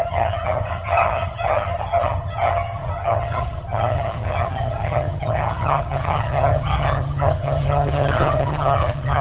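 A pack of beagles baying in full cry, many voices overlapping without a break, as the hounds run a rabbit. A steady low rumble sits underneath.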